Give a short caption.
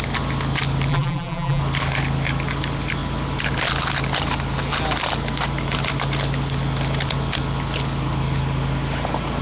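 An engine running steadily, a low even hum.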